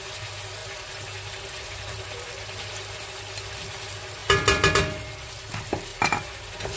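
Sliced onions and beef frying in oil in a stainless steel pot, a low steady sizzle. About two-thirds of the way through, a wooden spoon knocks and scrapes against the bowl and pot as tomato paste is scraped in, and near the end the sizzle jumps louder as the pot's contents are stirred.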